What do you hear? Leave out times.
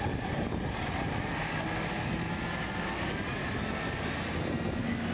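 Peterbilt 320 garbage truck with a Heil Formula 7000 automated side loader: its diesel engine runs steadily, its pitch rising and falling as the hydraulic grabber arm lifts, empties and sets down a trash cart, with an occasional knock.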